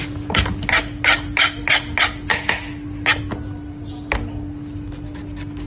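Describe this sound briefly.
Kitchen knife working against a plastic cutting board and pineapple.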